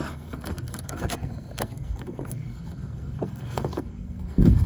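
Stiff clear plastic blister packaging crackling and clicking as it is handled and opened, over a steady low hum, with one dull thump a little before the end.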